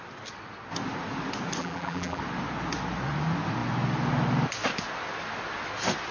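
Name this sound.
wind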